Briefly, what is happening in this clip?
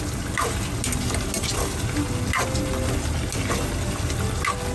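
Chicken pieces being stirred in a pan with a plastic spatula over a steady sizzle, the chicken cooking in its own released juices. The spatula knocks and scrapes against the pan in frequent short, sharp clicks at an irregular pace.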